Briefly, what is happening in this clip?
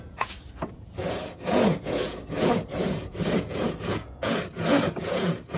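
Bow saw cutting through a branch, quick even back-and-forth strokes.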